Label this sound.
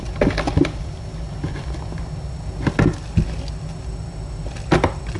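cat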